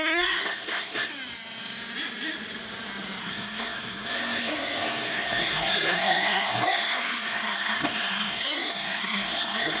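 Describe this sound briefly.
Small nitro engine of a radio-controlled monster truck revving hard and easing off again and again, a high whine rising and falling in pitch as it is driven around and jumped.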